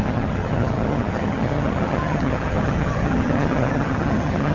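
Street traffic noise: a steady low rumble of passing vehicles with an engine hum.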